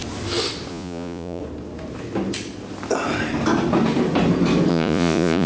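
Camera handling noise: a sharp click about two and a half seconds in, then steady rubbing and rustling as the camera is moved about.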